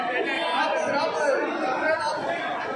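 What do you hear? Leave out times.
Overlapping voices of many people talking at once in an indoor market hall.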